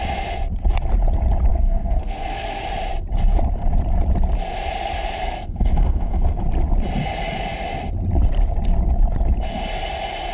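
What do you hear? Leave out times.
Diver breathing on scuba through a regulator in an EXO-26 full-face mask.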